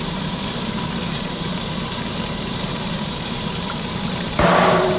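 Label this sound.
running water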